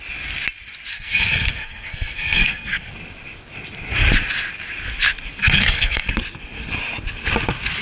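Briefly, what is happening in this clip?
Irregular scraping, knocking and splashing as a fish is handled and unhooked in a landing net in shallow water, with rubbing close to the camera's microphone.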